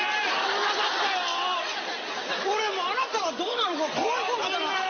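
Speech only: people talking over one another in lively chatter.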